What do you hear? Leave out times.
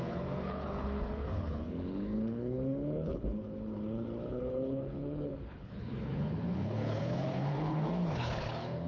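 Performance sedans, a Mercedes-AMG C-Class and a BMW M3, accelerating hard from a traffic light. Their engines give repeated rising notes as they rev and pull through the gears, over a steady low drone of traffic.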